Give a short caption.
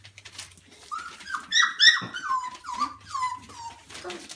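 Four-week-old Labrador retriever puppies whimpering and yipping in high little calls, in two bouts, with paws scuffling on newspaper in between.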